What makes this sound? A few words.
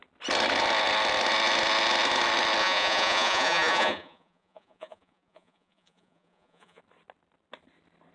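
nitro engine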